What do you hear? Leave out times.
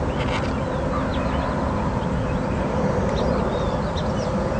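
Small birds chirping in short high notes over a steady low drone, like an engine running at a distance.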